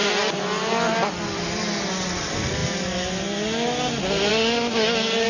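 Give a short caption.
Several 125 cc two-stroke racing kart engines going past, their pitch repeatedly rising under acceleration and falling off, with more than one engine heard at once.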